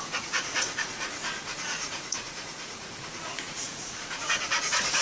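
A dog panting softly: short, quick breaths that fade in the middle and grow louder and more frequent near the end.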